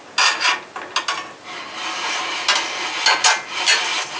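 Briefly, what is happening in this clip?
12-gauge solid copper wire pulled in irregular strokes with pliers through a wooden stripping jig, its insulation scraping along a utility knife blade.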